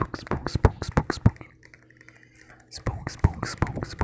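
Close-miked ASMR mouth sounds: quick clicks and pops from the lips and tongue, about six a second, in two runs with a pause of about a second and a half in the middle.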